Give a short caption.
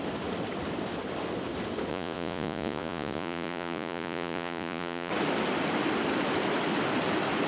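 Rushing water of small waterfalls and cascades pouring over rock: a steady rush that jumps in level at several points and is loudest in the later part.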